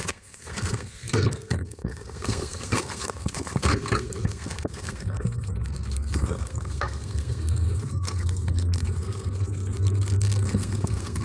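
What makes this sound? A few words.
wind noise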